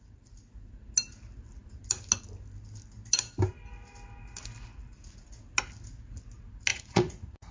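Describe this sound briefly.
Wooden chopsticks knocking and clicking against a ceramic bowl while tossing instant noodles with their seasoning.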